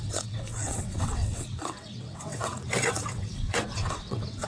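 Close-up eating sounds: chewing a mouthful of crunchy stir-fried green vegetable stems, with many small wet crackles and mouth clicks. Two sharp, louder clicks come about three seconds in, over a low steady hum.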